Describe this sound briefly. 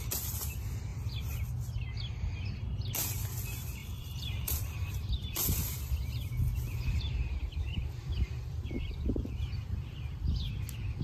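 A folding knife slashing through the small branches and leaves of a bush.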